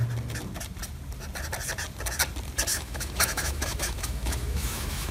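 A pen writing on paper: faint, irregular scratching strokes as the words are written out.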